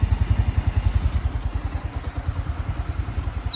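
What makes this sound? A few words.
motorcycle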